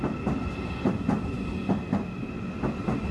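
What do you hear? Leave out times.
ICE high-speed electric train rolling slowly into a station and braking, with a low rumble and an irregular clatter of wheels over rail joints and points. A steady high-pitched squeal sounds through most of it.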